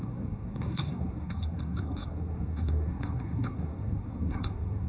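Cuticle scissors snipping the end of a twisted wire, one sharp click about a second in, followed by faint scattered ticks of the metal blades and wire being handled.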